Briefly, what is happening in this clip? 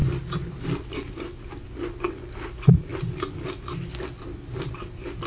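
Close-miked chewing and crunching of a macaron.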